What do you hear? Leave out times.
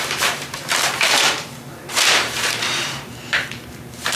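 A string of short knocks, clatters and rustles with a small-room echo, in a tiled restroom stall.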